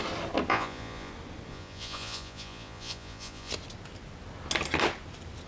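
Small scissors cutting a piece of Parafilm M laboratory film, which still has its paper backing, with light rustling as it is handled. The loudest part is a sharp snip about four and a half seconds in.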